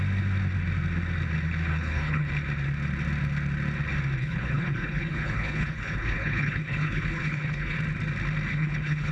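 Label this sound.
race car engine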